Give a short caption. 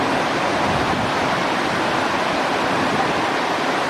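Steady rushing of running water, an even wash of noise at a constant level.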